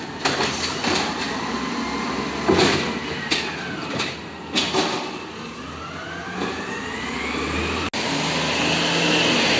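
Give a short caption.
Automated side-loading garbage truck working its cart-lifting arm: the engine revs up and down again and again, with a whine that rises and falls in pitch, among sharp clanks and bangs from the arm and the carts.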